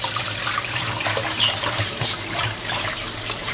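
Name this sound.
water tap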